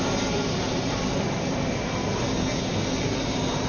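Steady, even background roar of an enclosed underground car park and workshop, with no single sound standing out.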